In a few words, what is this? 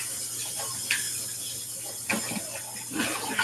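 faucet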